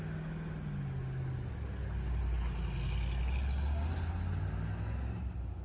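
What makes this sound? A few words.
pickup truck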